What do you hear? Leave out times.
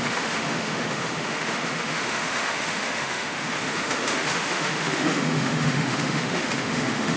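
Steady rain during a thunderstorm.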